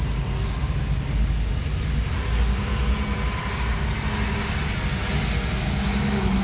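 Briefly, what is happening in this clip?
Steady low engine and road rumble heard from inside a moving car's cabin.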